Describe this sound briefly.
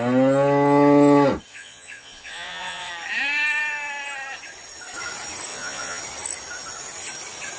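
Cows mooing.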